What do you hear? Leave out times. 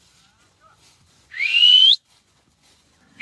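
A herder's sharp mouth whistles driving cattle.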